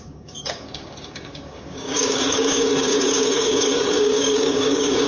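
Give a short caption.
SIEG SC4 mini lathe working through thread-cutting passes on a brass rod.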